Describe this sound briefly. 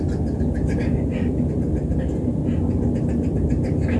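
A cat playing with a person's hand on a floor mat: faint, scattered scratching and pattering of paws and claws over a steady low hum.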